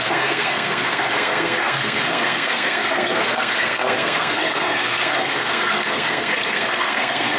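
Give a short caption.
Tap water running steadily into a container as it fills. It starts suddenly and runs on at an even level.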